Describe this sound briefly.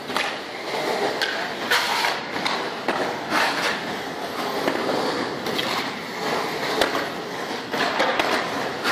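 Skateboard wheels rolling over concrete bowls and transitions, a continuous rolling noise broken by frequent sharp clacks and knocks of boards and trucks striking the concrete.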